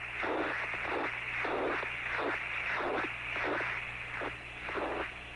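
Radio static on a weak spacecraft-to-ground signal: a thin, telephone-like hiss that swells and fades about twice a second over a low steady hum.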